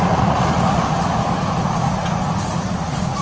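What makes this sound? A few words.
traffic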